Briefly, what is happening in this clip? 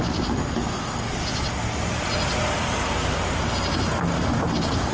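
Loaded CSX autorack freight train approaching.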